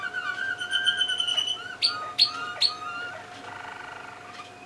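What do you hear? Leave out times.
Young Malinois Waterslager canaries singing.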